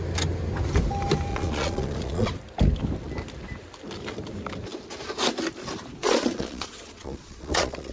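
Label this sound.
snow and ice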